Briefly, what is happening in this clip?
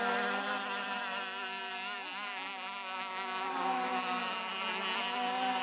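Two radio-controlled racing boats running at speed, their motors giving a loud, steady, buzzing whine made of several pitches that waver and glide a little as the boats turn and pass each other.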